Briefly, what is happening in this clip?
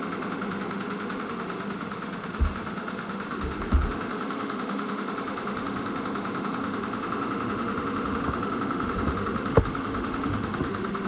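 Ricoma MT-2002-8S eight-needle embroidery machine running steadily, its needle stitching in a fast, even mechanical rhythm.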